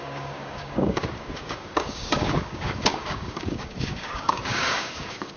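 Tennis ball being bounced and struck on a tennis racket's strings: a series of sharp, irregular knocks starting about a second in.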